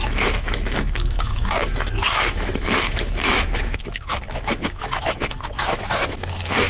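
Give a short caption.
A person biting and chewing crunchy Cheetos close to the microphone, with many quick, irregular crunches.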